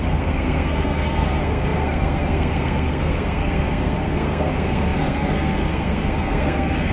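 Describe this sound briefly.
Steady low rumble of vehicle traffic and idling engines.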